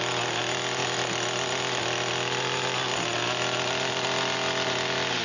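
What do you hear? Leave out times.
Gas-powered string trimmer engine.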